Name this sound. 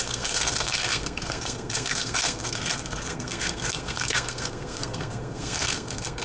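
card pack wrapper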